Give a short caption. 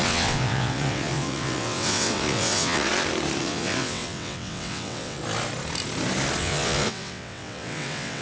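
Motocross dirt bike engines revving hard as bikes ride the dirt track, their pitch rising and falling again and again with the throttle and gear changes.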